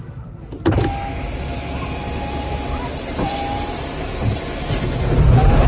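Hyundai Kona's power sunroof: a click, then its electric motor running steadily, growing louder near the end.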